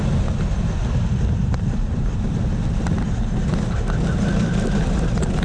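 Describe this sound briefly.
Go-kart engine running steadily at racing speed, heard from a camera mounted on the kart, a continuous low drone with no pauses.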